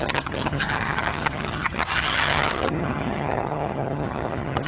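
Ice hockey skates scraping and carving across rough outdoor ice, with many sharp clacks of sticks on the puck and on each other.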